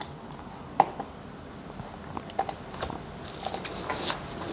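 Sparse, soft clicks and taps from a computer mouse and laptop keyboard, the sharpest one about a second in and a few close together near the end.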